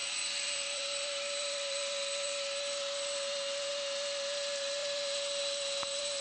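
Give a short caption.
SilverCrest SHAZ 22.2 C3 cordless stick vacuum switched on with a click.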